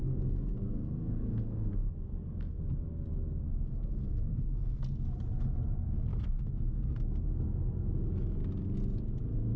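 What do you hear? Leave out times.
Škoda Octavia's 1.9 TDI Pumpe-Düse inline-four turbodiesel running while the car is driven, its pitch rising and falling with load and speed over a steady low drone of tyre and road noise.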